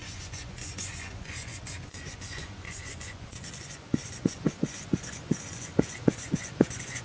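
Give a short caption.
Felt-tip markers scratching and sliding across a whiteboard as letters are drawn, faint, in short strokes.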